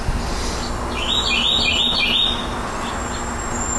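A songbird singing faintly: a quick run of about five short, high chirps starting about a second in, over a steady faint background hiss.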